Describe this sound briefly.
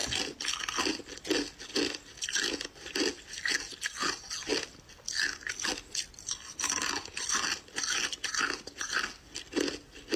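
Hard clear ice being bitten and chewed: a fast, continuous run of sharp crunches and cracks.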